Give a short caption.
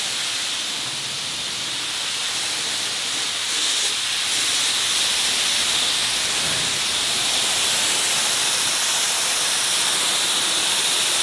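Car-wash jet hose spraying high-pressure water onto a pickup truck to rinse off the dirt.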